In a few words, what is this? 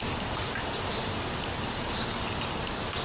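ambient noise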